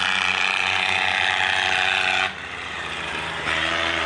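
Diesel tractor engines running hard at high revs, a steady loud drone that drops in level about halfway through and swells again briefly near the end.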